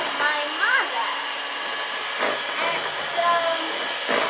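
Electric hand mixer running steadily, its beaters whipping heavy cream with sweetened condensed milk in a plastic bowl. A girl's voice comes over it briefly near the start and again now and then.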